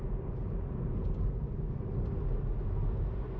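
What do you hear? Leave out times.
Car driving on a road.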